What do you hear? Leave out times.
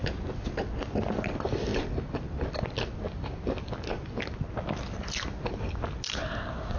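Close-up biting and chewing of a chocolate scone topped with strawberry jam: soft crumbly crunching with scattered sharper clicks.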